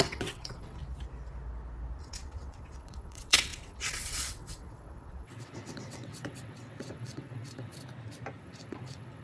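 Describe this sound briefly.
Scattered light clicks, taps and scrapes of small objects being handled, coming in uneven clusters over a low room hum.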